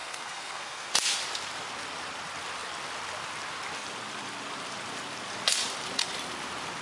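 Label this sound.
BB gun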